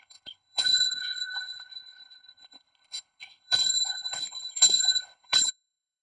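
Chrome desk service bell rung four times by a cat pressing its plunger with a paw, each ding ringing on and fading; the last is cut short.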